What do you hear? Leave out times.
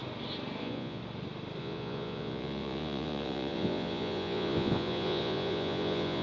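Motorcycle being ridden in street traffic.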